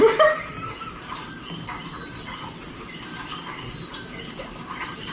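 A person sipping hot chocolate from a mug, with faint small liquid and slurping sounds. A brief voice is heard at the very start.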